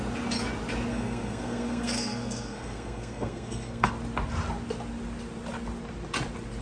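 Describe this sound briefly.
Morgan gelding's hooves knocking and clinking on the barn floor at a walk, in irregular single strikes, over a steady low hum.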